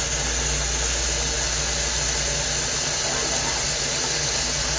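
Hot water from a tap running steadily into a filling sink: an even, unbroken hiss.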